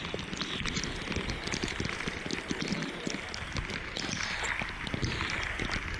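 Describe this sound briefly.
Heavy hurricane rain pouring down onto floodwater, a steady hiss broken by many sharp drop hits close to the microphone.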